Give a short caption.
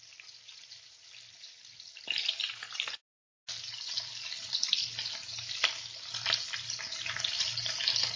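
Hamour fish steaks and chopped onion frying in hot oil in a pan.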